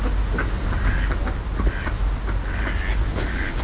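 Ducks quacking faintly now and then, over a low steady rumble.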